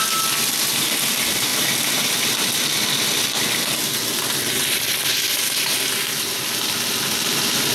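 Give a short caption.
Sliced pork sizzling as it fries in a hot wok, a steady hiss, with the metal spatula clicking and scraping against the pan now and then as the meat is stirred.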